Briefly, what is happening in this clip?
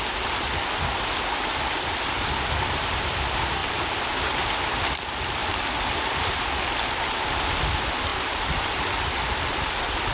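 Steady outdoor hiss of wind in the forest.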